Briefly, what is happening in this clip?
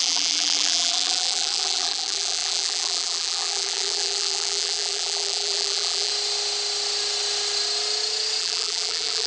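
Blade 450 electric RC helicopter spooling up.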